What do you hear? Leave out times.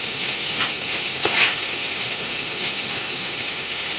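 Tap water running in a steady stream, splashing onto a wooden cutting board and over scallop meat being rinsed by hand, with a few small knocks of handling.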